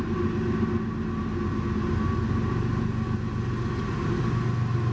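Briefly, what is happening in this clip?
Diesel locomotives of a CSX coal train running: a steady low engine drone with a thin, steady higher tone above it.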